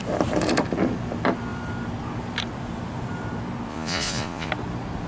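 Short clicks and knocks of a skateboard truck's metal hanger and parts being handled, a cluster in the first second and single ones later, over a steady low hum.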